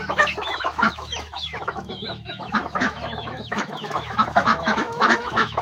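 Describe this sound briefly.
Domestic chickens clucking while a flock of chickens and ducks feed on rice, with a fast, continuous clatter of beaks pecking and dabbling at the ground.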